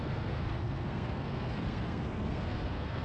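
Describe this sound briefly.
Motorcycle ridden at road speed, heard from onboard: heavy wind rush over the microphone on top of a steady low engine drone.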